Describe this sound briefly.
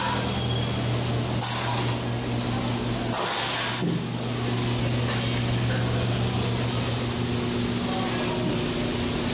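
2015 Toyota Corolla's 1.8-litre four-cylinder engine running.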